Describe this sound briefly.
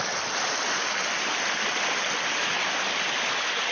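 Shallow river rushing and splashing over stones close to the microphone: a loud, steady rush of water.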